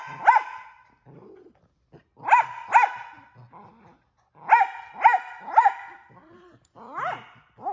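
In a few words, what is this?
dog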